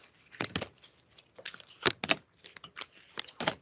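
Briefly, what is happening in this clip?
Tarot cards being shuffled and drawn.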